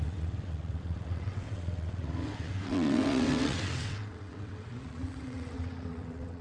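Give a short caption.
Motor traffic: a steady low rumble.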